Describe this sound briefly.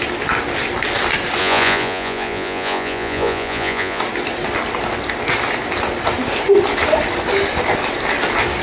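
Young puppies lapping and smacking food from a stainless steel bowl, a faint irregular patter of small wet clicks.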